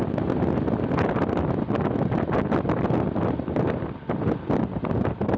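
Heavy wind buffeting the microphone while travelling along a road, with rushing vehicle and road noise underneath; loud and gusty, dipping briefly a little past three and a half seconds in.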